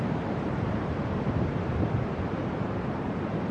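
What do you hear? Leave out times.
Steady wash of ocean surf mixed with wind on the microphone, with a few slightly louder gusts.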